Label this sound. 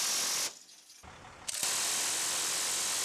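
minigun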